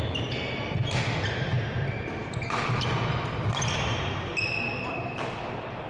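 Badminton rally: rackets striking the shuttlecock about once a second, with sneakers squeaking on the court floor between the hits.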